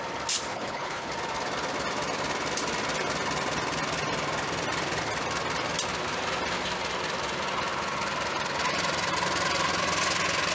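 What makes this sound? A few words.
diesel locomotive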